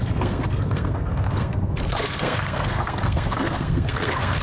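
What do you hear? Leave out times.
Outrigger fishing boat's engine running steadily.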